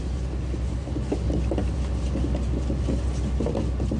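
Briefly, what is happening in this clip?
A purse seine being paid out over the side of a wooden fishing boat: the net's plastic floats knock and clatter irregularly against the gunwale over the steady low hum of the boat's engine.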